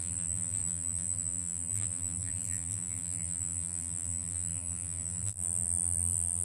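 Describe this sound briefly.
Steady high-pitched insect buzz over a low rumble.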